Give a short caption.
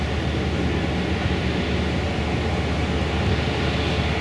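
Steady low rumble with an even rushing noise from aboard a large cruise ship under way, its propulsion churning the water as it leaves the dock.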